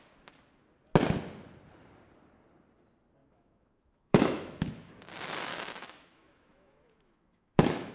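Brothers Pyrotechnics Baby Boomer fireworks cake firing: three sharp bangs about three seconds apart. The middle one is followed half a second later by another bang and then a couple of seconds of crackling stars. An earlier burst's crackle fades out at the start.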